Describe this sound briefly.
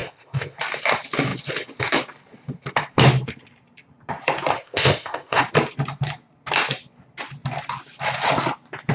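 Trading card packs being torn open by hand: pack wrappers crinkling and tearing, and cards being slid, flicked and sorted, in rapid irregular bursts with a few sharper snaps.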